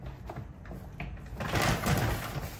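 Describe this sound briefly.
Plastic shopping bag and produce packaging rustling and crinkling in irregular bursts as groceries are unpacked onto a stone countertop, with a few light knocks as items are set down.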